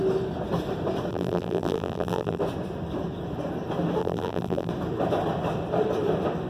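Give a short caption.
Rochester & Southern freight train of covered hopper cars rolling steadily past a grade crossing, steel wheels running on the rails, heard from inside a car.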